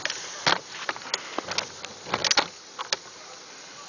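Handling noise from a camera tripod being lowered and adjusted: a series of irregular clicks and knocks, with the loudest cluster about two and a half seconds in.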